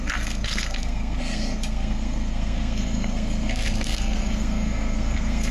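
Car engine running at idle while the car creeps slowly backward, the steady hum growing a little louder. A few faint crackles break in about half a second, a second and three and a half seconds in.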